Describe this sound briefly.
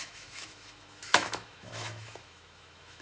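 Unpacking a portable SSD's retail packaging.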